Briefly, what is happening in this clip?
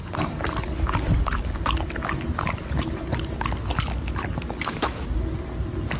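A bulldog chewing, faint irregular small crunches and mouth clicks.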